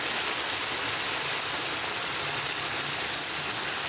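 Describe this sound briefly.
Fish deep-frying in a large pan of hot oil: a loud, steady crackling sizzle that starts suddenly as the fish goes into the oil.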